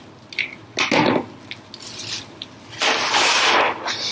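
Plastic bag strips crinkling and rustling as they are handled: a sharp crackle about a second in, then a longer rustle at about three seconds.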